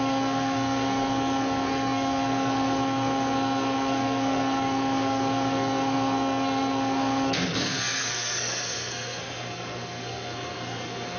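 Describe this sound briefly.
Hydraulic power unit of a 795-ton molding press running with a steady whine of several tones.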